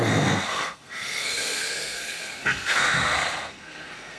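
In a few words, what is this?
breathing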